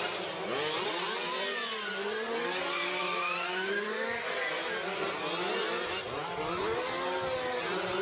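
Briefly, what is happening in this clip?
Several radio-controlled racing cars' motors running together on a track, their pitch rising and falling over and over as the cars accelerate and slow through the corners.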